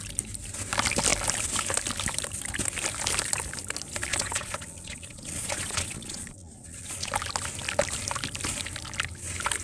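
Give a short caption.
Hands crushing mini mugs moulded from pure sand in a tub of water: continual sloshing and dribbling of water, with gritty crumbling and many small crackles as the wet sand breaks apart and falls back in.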